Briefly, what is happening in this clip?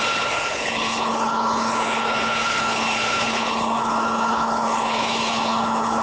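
Hair dryer blowing steadily with a whining motor tone and a slightly wavering rush of air.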